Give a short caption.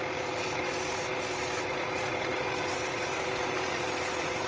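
Wood lathe running steadily with a turned bench leg spinning, the leg being sanded by hand: a steady motor tone under the rubbing of sandpaper on the spinning wood.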